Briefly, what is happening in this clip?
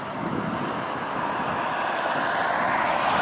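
Jet engines of Boeing 737 airliners landing.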